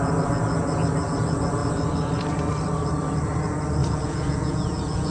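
A steady low mechanical drone from a motor running, with many even overtones, and a couple of sharp knocks near the end.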